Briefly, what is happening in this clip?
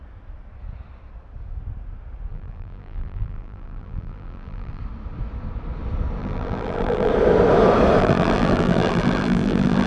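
A train passing over a level crossing.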